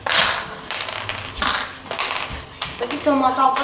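Small plastic pieces clicking and clattering in a tray as children handle them, in short bursts; a boy starts talking near the end.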